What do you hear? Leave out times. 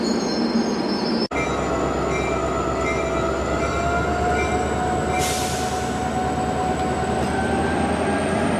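CapeFLYER passenger train rolling past the platform and gathering speed, a steady rumble of wheels with high thin whining tones that climb slowly in pitch.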